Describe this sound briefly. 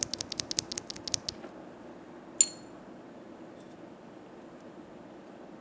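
Mechanical keyboard typing on a Geonworks Frog with JWICK Black full-nylon v2 linear switches, stems lubed, on an aluminium plate with no foam or dampening.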